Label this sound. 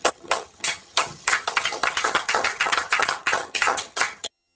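audience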